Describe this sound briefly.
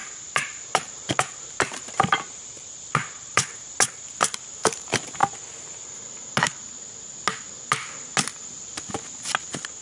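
Batoning.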